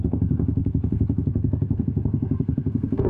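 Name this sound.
motorcycle exhaust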